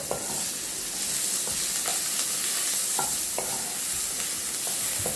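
Chopped onion sizzling steadily as it fries in a little hot oil in a kadai, with short, irregular scrapes and taps of a spoon stirring it.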